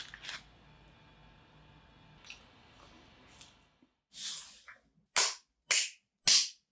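A bar of chocolate being snapped into pieces by hand. About halfway in begins a run of sharp, separate cracks roughly half a second apart. Before that there are only a few faint clicks over a low hum.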